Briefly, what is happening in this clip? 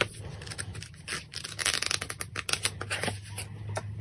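Paper rustling and small clicks as a K-pop album's photobook and photocards are handled.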